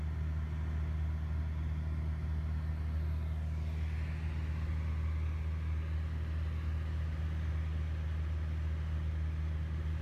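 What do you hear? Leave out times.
Single-engine light aircraft's piston engine and propeller droning steadily, heard from inside the cabin.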